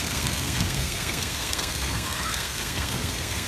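Hailstorm with heavy rain: small hailstones and rain striking a wet paved road and lawn, a steady dense hiss of many fine clicks.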